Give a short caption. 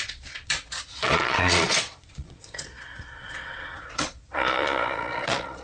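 A deck of reading cards being shuffled by hand: many soft clicks and slaps of cards.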